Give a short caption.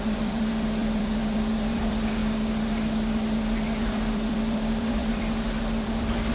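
Alexander Dennis Enviro200 single-deck bus under way, heard from inside the rear of the saloon: the engine and cooling fan drone steadily and loudly, with a few short rattles and knocks from the bodywork.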